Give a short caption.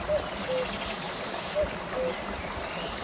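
Shallow stream running and trickling over small rock cascades.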